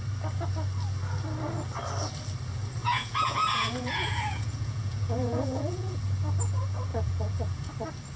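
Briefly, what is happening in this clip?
Hens clucking and murmuring softly.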